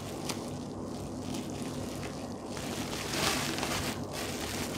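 Plastic bubble wrap crinkling and rustling in the hands as it is handled and worked loose from the packed item, with a few small crackles; it grows louder about three seconds in.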